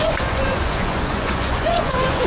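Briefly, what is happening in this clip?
Outdoor ambience of steady low wind rumble.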